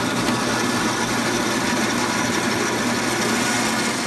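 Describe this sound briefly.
Guide Gear meat band saw running steadily, its electric motor humming as the blade cuts steaks from a deer ham.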